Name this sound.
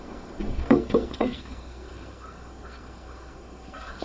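hand winch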